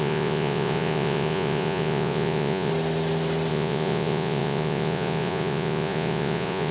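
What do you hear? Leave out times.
Steady drone of a high-wing light aircraft's engine and propeller in cruise, heard inside the cabin, holding one pitch throughout.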